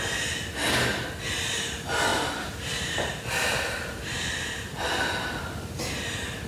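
A woman breathing hard, faint quick breaths in and out one after another: catching her breath after a hard set of exercise.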